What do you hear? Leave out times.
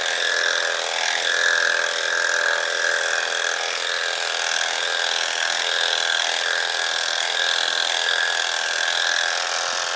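Electric dog grooming clippers running steadily with an even high-pitched whine, shaving a standard poodle's coat.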